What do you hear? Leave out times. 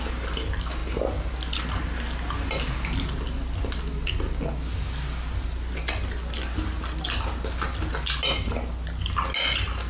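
Metal fork clinking and scraping against a glass bowl of food during eating.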